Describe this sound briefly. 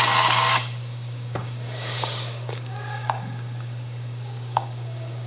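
PT-210 portable 58 mm Bluetooth thermal receipt printer printing a short receipt.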